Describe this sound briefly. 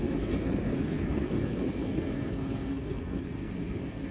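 Freight train cars, mostly tank cars, rolling past close by.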